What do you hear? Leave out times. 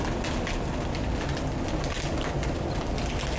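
Rustling and irregular light clicks from a phone camera being handled and turned around, over a steady room hiss.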